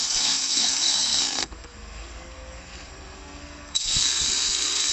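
Cordless electric ratchet driving the airbox lid's Torx screws back in: the motor whirs in several quick pulses for the first second and a half, stops, then runs again steadily from about four seconds in.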